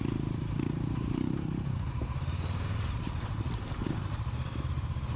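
Motorcycle engine running steadily, its exhaust pulsing fast and low.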